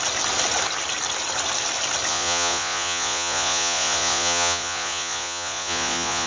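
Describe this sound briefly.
Chicken pieces deep-frying in hot oil, a steady sizzling and bubbling.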